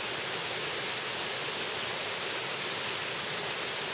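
Mountain stream rushing steadily over boulders through whitewater rapids.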